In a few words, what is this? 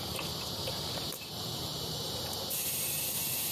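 tire inflator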